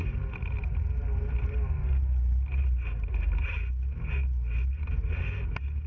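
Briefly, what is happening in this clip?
ATV engine running under throttle over a rough, muddy trail, with a deep rumble of wind on the microphone, a steady high whine, and scattered knocks from bumps.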